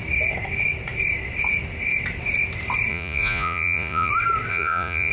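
Cricket chirping steadily at one pitch, about three chirps a second, the stock sound of idle boredom. From about three and a half seconds in, a person whistles a short idle tune over it.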